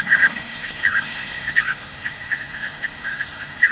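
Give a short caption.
European bee-eaters calling, a near-continuous chatter of short rolling chirps from several birds, with busier stretches at times.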